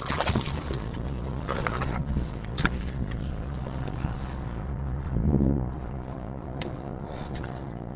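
A steady low engine hum, with a few sharp knocks and a brief louder rustle about five and a half seconds in as a fish and a plastic measuring board are handled on a kayak.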